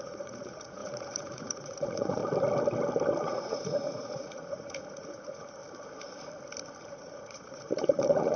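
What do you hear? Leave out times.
Scuba diver breathing underwater through a regulator.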